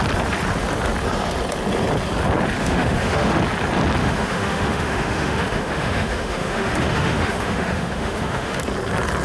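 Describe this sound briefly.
Wind buffeting the microphone of a moving bicycle, over a rumble of tyres on the road.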